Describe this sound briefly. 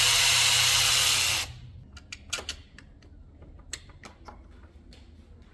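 A handheld power tool runs in a brief blip.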